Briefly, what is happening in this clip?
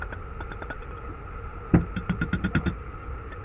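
Mallet tapping a gold bracelet on a steel mandrel to true its shape during repair.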